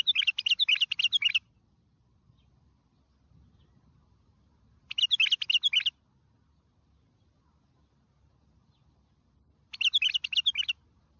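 Wild bulbul singing three short phrases of rapid notes, about four to five seconds apart, the first the longest.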